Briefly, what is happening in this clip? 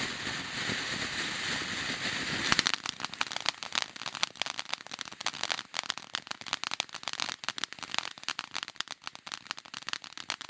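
Howler Fountain ground firework fountain spraying sparks.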